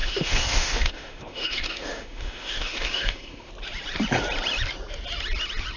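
Baitcasting reel cranked in irregular spurts, a scratchy, squeaky ratcheting, as a bass hooked on a topwater frog is reeled in to the bank, with rustling and low handling bumps.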